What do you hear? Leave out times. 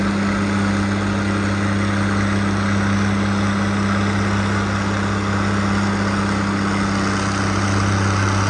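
Heavy vehicle engine running steadily.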